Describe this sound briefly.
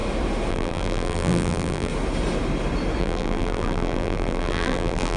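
Steady low rumble and hum heard inside a Hong Kong double-decker tram while it stands still at a tram signal, mixed with the noise of surrounding street traffic.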